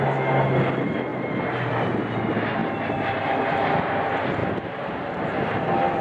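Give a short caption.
A Lockheed Martin KC-130J Hercules's four six-bladed turboprops drone loudly as it banks low overhead. A high whine in the engine sound slowly falls in pitch as the aircraft passes.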